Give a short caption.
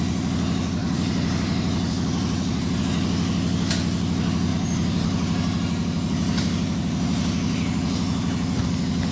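Steady low engine hum.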